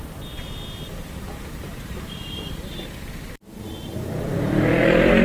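Low engine rumble of a motorcycle riding slowly, broken by a brief dropout about two-thirds of the way in. Then an inline-four motorcycle engine revs up, its pitch rising and its sound growing louder toward the end.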